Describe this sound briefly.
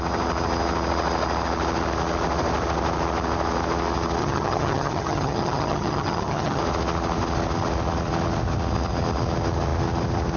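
Helicopter running steadily, heard from aboard.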